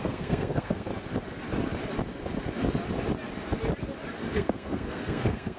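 Wind buffeting the microphone at an open window of a moving passenger train, over the steady rumble of the train rolling on the rails.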